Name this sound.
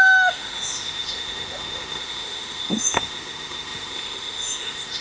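rooster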